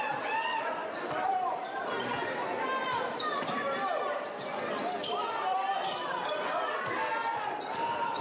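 Basketball being dribbled on a hardwood court over the steady chatter of a crowd in a large gym.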